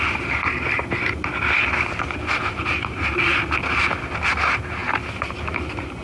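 Paper pages of a handmade junk journal being handled and turned: soft rustling with scattered light ticks and taps of paper.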